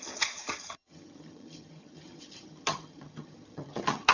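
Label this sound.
knocks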